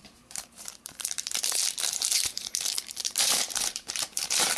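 Foil wrapper of an Upper Deck Victory hockey card pack being torn open and crinkled by hand, a dense run of irregular crackles that grows busier in the second half.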